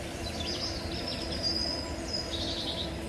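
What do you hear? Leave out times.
Small birds chirping and twittering in short, scattered calls on and off, over a steady low background rumble.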